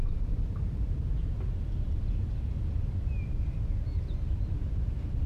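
Steady low outdoor rumble with a few faint, brief high chirps from small birds, several of them falling in pitch, scattered through.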